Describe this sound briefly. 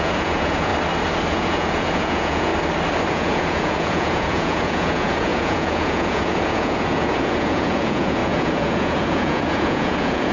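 Class 66 diesel locomotive with a two-stroke V12 engine passing under power.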